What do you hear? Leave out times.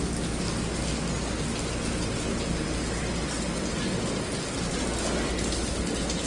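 Steady rain falling on a station platform, with the constant low hum of an electric multiple-unit train standing at the platform.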